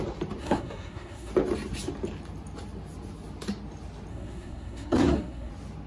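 Cardboard shoebox being handled: a few light knocks and rustles, then one louder thump about four and a half seconds in.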